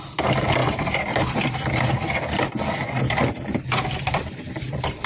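Original Petoi Bittle robot dog walking on a hard tabletop: its small servo motors whir steadily while its plastic feet tap about twice a second.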